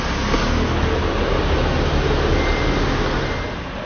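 A motor vehicle's engine running close by, a low steady rumble that fades away near the end.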